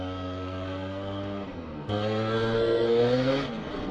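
Honda Vision Met-In scooter's small two-stroke AF18 engine heard from on board while riding. The note holds steady, dips briefly about two seconds in, then climbs under throttle and falls away, with a quick rev upward near the end. The owner says the engine is running either rich or much too lean at low revs.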